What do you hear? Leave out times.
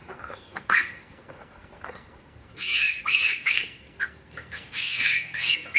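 Long-tailed macaques screaming.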